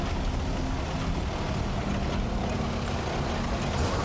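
Engine of an open 4x4 vehicle running steadily as it drives.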